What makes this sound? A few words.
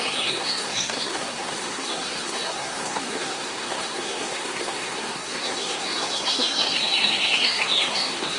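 bird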